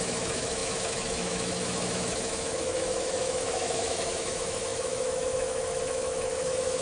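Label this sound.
wood lathe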